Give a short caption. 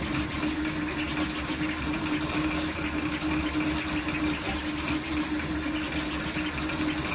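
Large toolchanger 3D printer printing at high speed: its stepper motors buzz and chatter through fast back-and-forth head moves over a steady hum.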